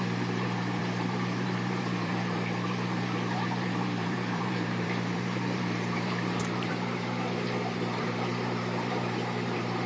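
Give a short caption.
Aquarium air stone bubbling steadily over the low, steady hum of the tank's pump.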